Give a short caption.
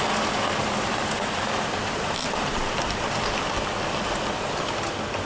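Heavy downpour beating on a window: a steady hiss of rain with occasional sharp ticks.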